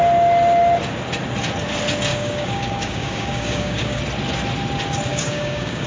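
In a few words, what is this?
level crossing alarm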